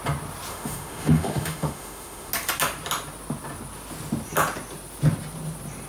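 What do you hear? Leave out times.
Scattered faint clicks and taps of hard plastic and wooden parts knocking together as the legs of a baby changing table are handled and fitted into its plastic base.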